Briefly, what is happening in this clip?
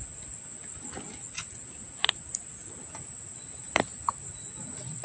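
Steady high-pitched insect chirring, with a few faint clicks.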